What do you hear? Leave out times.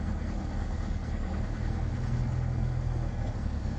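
Cessna 172's piston engine and propeller running at low, near-idle power during the rollout after landing, heard from inside the cockpit.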